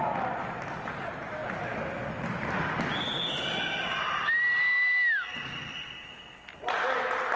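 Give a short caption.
Children's voices shouting and calling in an echoing gym, with running feet and thuds on the wooden floor.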